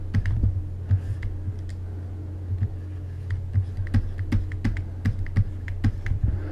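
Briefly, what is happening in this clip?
Light, irregular clicks and taps of a stylus writing on a tablet, over a steady low electrical hum.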